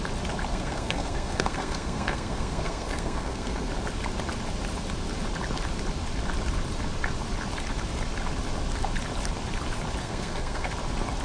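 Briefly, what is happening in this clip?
European badgers and red foxes crunching and chewing peanuts: many small scattered crunches and clicks over a steady background hiss.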